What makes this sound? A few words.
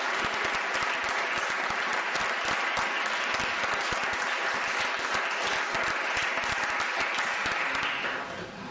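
applause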